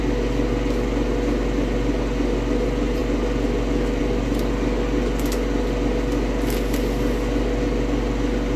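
Steady low hum of a running room appliance, with a few faint clicks scattered through.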